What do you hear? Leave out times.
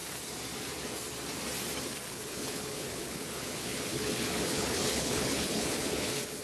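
Automatic yarn winding machines running in a spinning mill.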